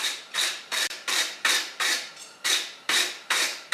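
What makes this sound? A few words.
wire brush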